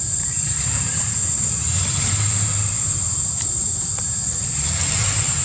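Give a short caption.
Steady, high-pitched drone of insects, one unbroken tone.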